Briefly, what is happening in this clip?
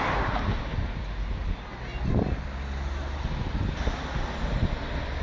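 Cars of a cycling race's team convoy driving past, with engine and tyre noise on the road, and wind rumbling on the microphone.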